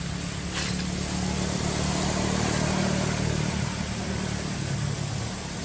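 Motorbike passing on a road, its engine hum growing louder to a peak about two and a half seconds in and then easing off.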